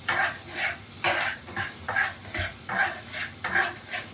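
Wooden spatula stirring chopped garlic around a nonstick frying pan in warm butter and olive oil, with short scraping strokes about three a second over a gentle sizzle.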